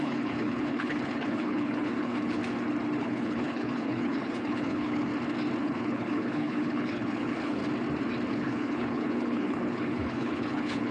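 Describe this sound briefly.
A steady low hum over a constant hiss, with a few faint ticks.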